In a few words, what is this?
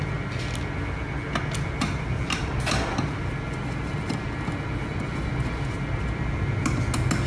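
handling noise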